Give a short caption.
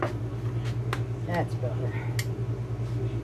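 Metal utensils clinking and knocking against a stainless steel saucepan and dishes in scattered sharp strikes, over a steady low hum.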